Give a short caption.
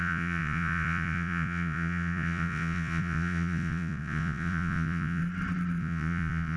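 Snowmobile engine running steadily under way, its pitch dipping and climbing back several times, with a higher whine running above it.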